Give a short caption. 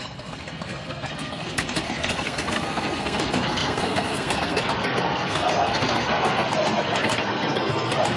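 7¼ inch gauge miniature steam locomotive and its passenger cars running past with many small clicks.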